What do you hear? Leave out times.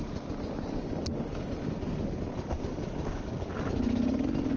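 Enduro motorcycle engine being ridden, revving up and down with the throttle so its pitch keeps rising and falling.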